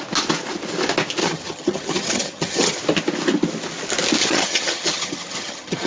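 Clear plastic shrink-wrap crinkling and crackling as it is handled and pulled off a graphics card's cardboard retail box by hand, in irregular crackles that are busiest around the middle and about two-thirds of the way through.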